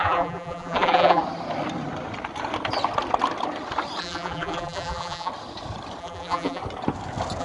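Long corrugated metal roof sheet scraping and rattling as it is slid down over steel purlins, with two louder rasping, rapidly clicking bursts near the start followed by irregular metallic rattles and scrapes.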